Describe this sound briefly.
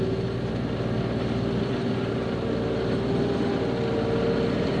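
Bulldozer diesel engine running steadily while clearing topsoil.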